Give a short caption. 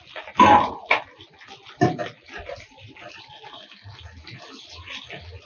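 Fish frying in hot mustard oil: a steady, light sizzle and crackle in the pan.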